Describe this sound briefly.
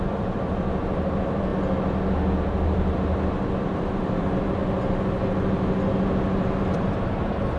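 A heavy diesel truck running at steady cruising speed, heard from inside the cab, with engine drone and tyre and road noise. The road noise is inside a road tunnel.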